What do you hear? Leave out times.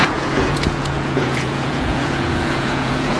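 Steady roar of a jet airliner's cabin in flight.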